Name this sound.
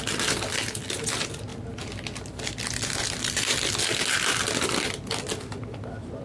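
card pack wrapper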